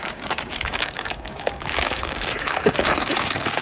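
Plastic bag crinkling and a cardboard box being handled as a new motorcycle drive chain, sealed in plastic, is pulled out of its packaging: an irregular, continuous rustle and crackle.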